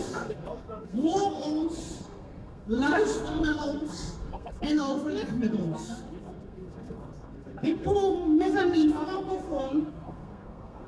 Brussels, Rue de la Loi, European demonstration near the European Parliament.
Manifestation Rue de la Loi, près du Parlement.